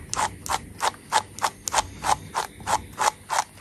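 A small slicker brush's wire bristles raking through a long-haired rabbit's foot fur in quick short strokes, about four or five a second, working out small mats.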